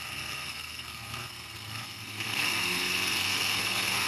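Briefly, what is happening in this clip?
Snowmobile engine idling unevenly with several quick throttle blips that rise and fall in pitch.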